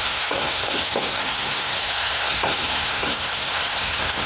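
Chopped onion and tomato sizzling in hot oil in a frying pan while a spatula stirs them, a steady sizzle with a few soft taps of the spatula against the pan. The masala base is being sautéed with ginger-garlic paste, salt and turmeric.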